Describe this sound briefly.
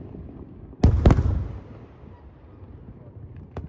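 Aerial fireworks shells bursting in rapid volleys of bangs and crackles.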